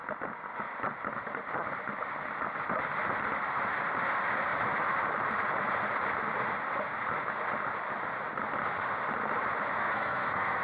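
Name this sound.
vehicle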